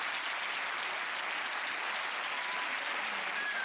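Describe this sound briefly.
Audience applauding steadily, with a couple of short calls over the clapping.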